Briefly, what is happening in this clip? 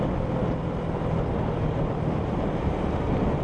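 Small motor scooter's engine running steadily while riding along a road, under a steady rushing noise of wind and road.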